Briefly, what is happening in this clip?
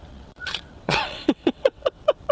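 A person laughing.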